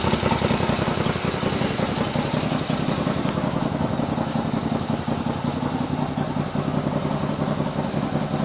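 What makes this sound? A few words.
engine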